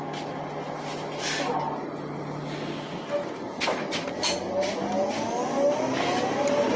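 A motor vehicle approaching: a whine that glides up and down in pitch and grows louder over the last few seconds. A steady low hum underlies the first few seconds, and there is one sharp click near the middle.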